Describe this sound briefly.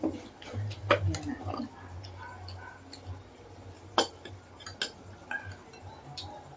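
A spoon and plates clinking and knocking against each other and the tabletop, a string of scattered sharp clinks as cake is served and eaten.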